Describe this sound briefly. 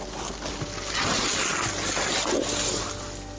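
Tent nylon and a foil-faced sleeping mat rustling and crinkling as they are handled, in several bursts.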